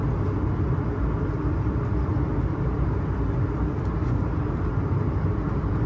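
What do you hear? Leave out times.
Steady cabin noise inside an Airbus A220-300 in flight: a low, even rumble and rush of airflow and its Pratt & Whitney PW1500G geared turbofan engines.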